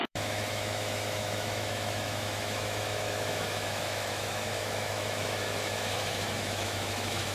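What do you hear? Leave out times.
Stump grinder engine running steadily under load while the spinning cutter wheel grinds into a tree stump, throwing chips.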